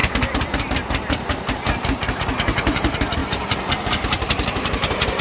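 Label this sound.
tractor engine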